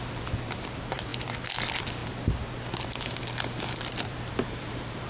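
Trading cards and their foil pack wrapper handled in gloved hands, crinkling and rustling in short scattered bursts.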